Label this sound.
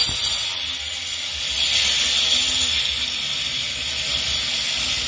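angle grinder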